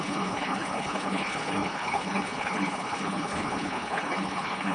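Double roller extrusion fertilizer granulator running steadily, a constant machine noise with a regular low pulsing, while its compound fertilizer granules pour out of the outlet.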